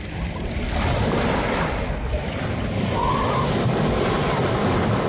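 Small sea waves washing in over a pebble beach, the wash swelling twice.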